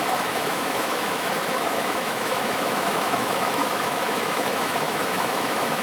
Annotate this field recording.
The sound of the river, Zoom H2n MS+XY +Spatial audio